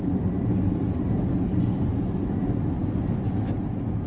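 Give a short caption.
Road noise inside a moving car: a steady low drone of engine and tyres on wet pavement.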